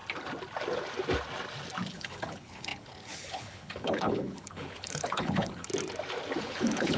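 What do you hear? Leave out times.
A person swimming through choppy water, with irregular splashes from the strokes throughout.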